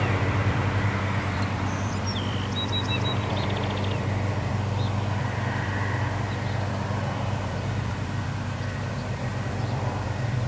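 Distant drone of a Cessna 185's engine and propeller, steady and fading as the plane flies away. A bird chirps briefly about three seconds in.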